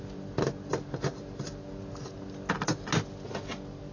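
Plastic LED bulbs clicking and knocking as they are picked up, handled and set against a wooden table and bulb holder, in a string of sharp clicks with a louder cluster near the end. A steady low hum runs underneath.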